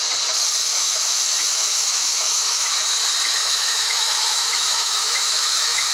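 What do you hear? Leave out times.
Sawmill vertical band saw ripping lengthwise through a log as it is pushed along the blade, making a steady high hiss.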